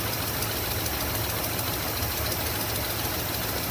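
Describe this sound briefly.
2002 Dodge Ram 1500's 4.7-litre Magnum V8 idling steadily. First it is heard at the open engine bay, with a mix of running-engine and accessory noise.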